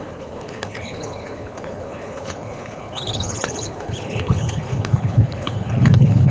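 Outdoor ambience of scattered light clicks and rustles on dry ground. A short high bird chirp comes about three seconds in, and low rumbling near the end is the loudest part.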